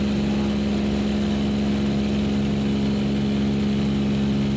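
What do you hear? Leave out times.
A light aircraft's engine and propeller drone steadily, heard from inside the cabin.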